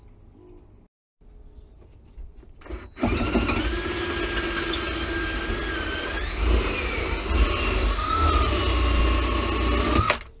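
Cordless drill boring a screw hole through a steel hinge on a metal seat frame: a short trigger burst about two and a half seconds in, then the motor runs for about seven seconds with its whine wavering in pitch under load, and cuts off suddenly.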